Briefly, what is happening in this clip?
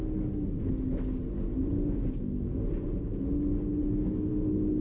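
Evinrude E-Tec 150 two-stroke direct-injection outboard running hard at racing speed: a loud, steady drone whose pitch dips briefly a couple of times. Occasional thumps and splashes are heard over it.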